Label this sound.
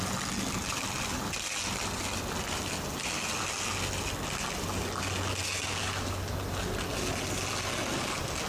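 inline skates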